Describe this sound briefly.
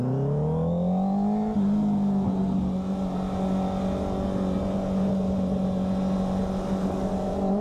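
Sport motorcycle engine under hard acceleration.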